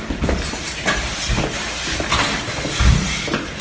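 Footsteps walking along a corridor, short knocks at about two steps a second.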